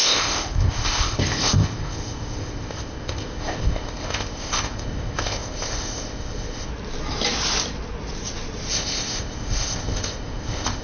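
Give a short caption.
Cast iron sewing machine stand parts being handled and unpacked from a cardboard box.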